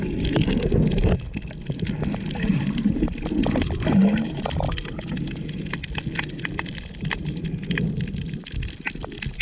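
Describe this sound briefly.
Muffled underwater sound picked up by a camera below the surface.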